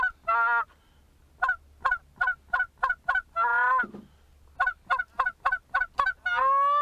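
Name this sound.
goose call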